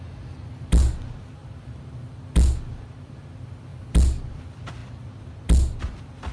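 A series of loud punch hits, one about every second and a half: four heavy thumps with a sharp crack, then two smaller hits near the end, over a low steady hum.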